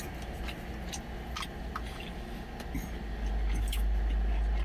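Low, steady vehicle engine rumble heard from inside a truck cab, growing louder about three seconds in, with a few light clicks of wooden chopsticks against a plastic food container.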